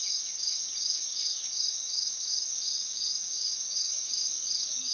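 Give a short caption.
A steady chorus of insects in a high, rapid, even pulse.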